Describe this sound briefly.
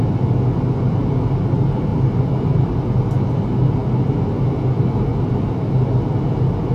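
A steady low hum with a noisy rumble, unchanging throughout.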